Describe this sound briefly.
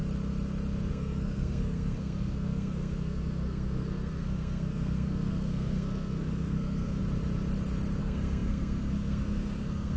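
Motorcycle engine running at a steady cruising speed, heard from the rider's seat.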